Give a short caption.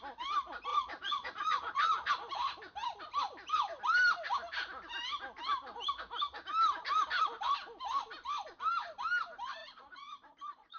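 A pair of titi monkeys (Callicebus) calling together in a loud duet: fast, overlapping, repeated notes that rise and fall in pitch.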